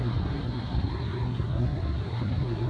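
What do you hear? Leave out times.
Lagoon 450 catamaran's inboard diesel engines running steadily as the boat motors slowly out of harbour, a constant low hum with a faint higher drone over it.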